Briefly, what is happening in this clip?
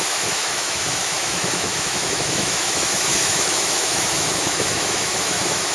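Small waves breaking and washing up the beach in a steady rush, with a fairly strong onshore wind buffeting the microphone in gusts.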